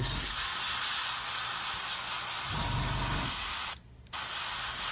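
Airbrush spraying thinned acrylic paint: a steady hiss of air and paint. It stops abruptly for a moment about four seconds in, then resumes.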